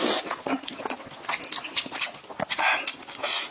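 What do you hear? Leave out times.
Loud close-up mouth sounds of a man eating meat off a sheep's head.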